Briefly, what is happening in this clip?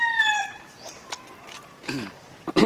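A rooster crowing.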